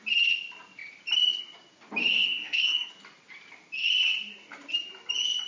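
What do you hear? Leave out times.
Young Malinois Waterslager canaries calling in their cages.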